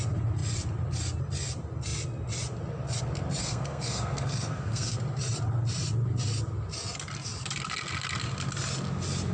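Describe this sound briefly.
Samurai aerosol spray can hissing in many short bursts as primer is sprayed onto an alloy wheel.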